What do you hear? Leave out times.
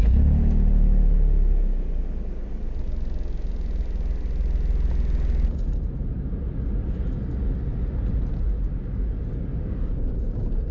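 Daihatsu Copen running on the road.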